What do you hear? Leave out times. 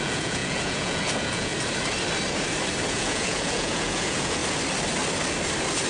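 Coal hopper cars of a freight train rolling past close by: a steady rumble and clatter of steel wheels on the rails, with a faint thin squeal from the wheels.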